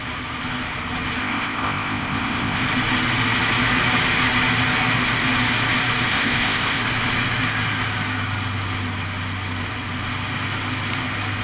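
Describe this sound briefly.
Honda CBF 600 SA motorcycle's inline-four engine running under way with wind rush.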